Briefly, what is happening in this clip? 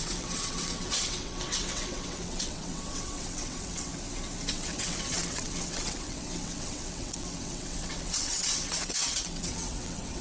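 Supermarket aisle ambience: a steady low hum under scattered light clicks and package rustles.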